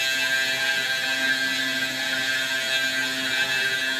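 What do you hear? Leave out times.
Eleksmill desktop CNC mill cutting.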